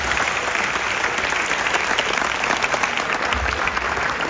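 Large audience applauding, a steady dense clapping that holds evenly throughout.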